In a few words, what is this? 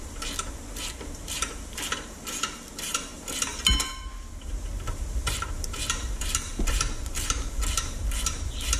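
ratchet wrench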